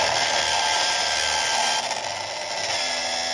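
Carrera slot car's electric motor spinning a rear wheel against an abrasive block, a steady whine with a grinding hiss as the plastic wheel is machined true. The noise winds down shortly before the end.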